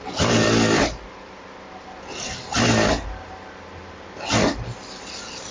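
Industrial lockstitch sewing machine stitching in three short runs: the first about half a second in, the second about two and a half seconds in, and a very brief one about four and a half seconds in.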